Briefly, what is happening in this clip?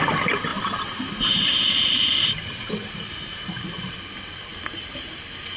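A scuba diver's breathing through the regulator underwater.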